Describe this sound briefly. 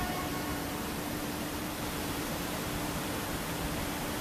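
Steady industrial din of a steel plant's billet casting line and cooling bed: a constant low hum under a broad hiss of machinery.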